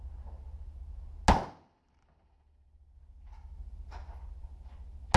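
Two single gunshots from a Colt 9mm carbine on the M4 pattern, fired semi-automatic about four seconds apart, each a sharp crack with a short echo.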